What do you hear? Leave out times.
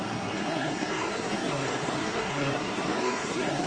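DCZ70 flatbed oscillating-knife cutting machine running as it cuts sheet board: a steady rushing noise.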